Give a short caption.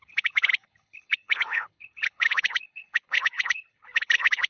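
Chickens pecking grain off hard-packed dirt: bursts of rapid sharp taps, several pecks at a time, with short pauses between the bursts.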